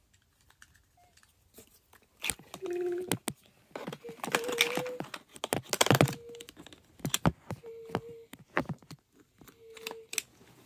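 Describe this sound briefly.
Plastic toy garbage truck handled up close: clicks, knocks and rattles of its plastic parts, with crinkling of foil and plastic scraps in its hopper.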